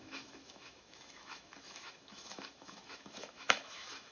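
A person chewing a mouthful of salad, with soft crunches and mouth clicks, and one sharp click about three and a half seconds in.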